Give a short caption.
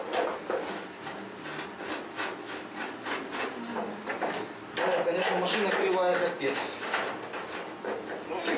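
Irregular metallic clicks, knocks and scraping as a car bonnet is set onto its hinges and fastened by hand, with no engine running.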